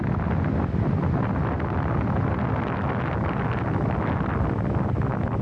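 Strong typhoon wind buffeting the microphone over heavy surf breaking and washing up a beach, a loud, continuous rumble and hiss.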